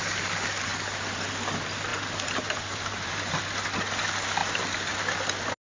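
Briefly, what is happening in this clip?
Broken river ice grinding and crackling against a steel barge hull as it is towed through the ice, over a steady low engine hum.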